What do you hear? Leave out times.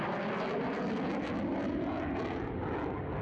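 Loud, continuous jet noise from a Belgian Air Force F-16 Fighting Falcon's Pratt & Whitney F100 turbofan during display manoeuvres.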